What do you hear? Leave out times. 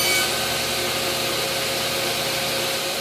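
Table saw running steadily while the ends of door rails are pushed over the blade on a sled, cutting tenons. Each pass through the wood brings a louder cutting noise.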